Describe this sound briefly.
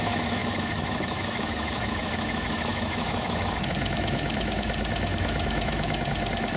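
Small twin-cylinder vertical model steam engine: a steady light hiss.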